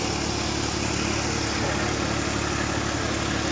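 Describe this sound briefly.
Eicher tractor's diesel engine running steadily under load, towing a heavy trailer.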